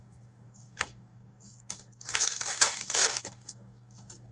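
Foil wrapper of a hockey card pack being torn open and crumpled by hand: a dense crinkling burst lasting about a second, from about two seconds in. A single sharp click comes a second or so before it, with a few light ticks around it.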